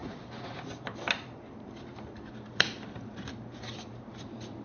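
Hands handling and test-fitting a thin wooden inlay strip in the groove of a wooden workpiece: light rubbing and small wood-on-wood clicks, the sharpest a little under three seconds in, over a low steady hum.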